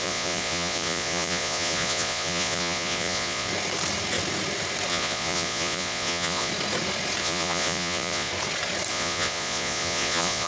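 Pot of water at the boil, bubbling steadily while homemade noodles are dropped in and stirred with a spatula. A few sharp clicks of the spatula against the pot, the loudest about ten and a half seconds in.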